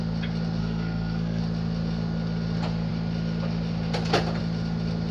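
A steady low hum, with a brief knock about four seconds in.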